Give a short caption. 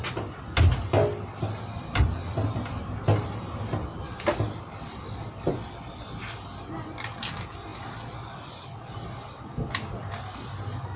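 Aerosol spray-paint can hissing in repeated short bursts with brief pauses between them.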